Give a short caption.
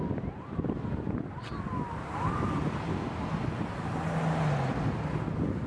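Wind rushing over the microphone, mixed with interstate traffic noise.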